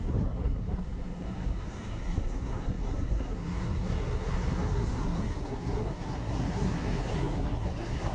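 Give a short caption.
Delhi Metro train in an underground station, a loud steady rumble of the train running along the platform.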